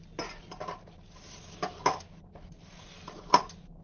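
Hand mixing and kneading atta dough with soaked jaggery in a steel bowl: soft rubbing and squishing, broken by several sharp clinks of bangles knocking against each other and the bowl, the loudest about three and a half seconds in.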